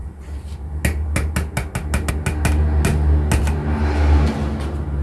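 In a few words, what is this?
clicking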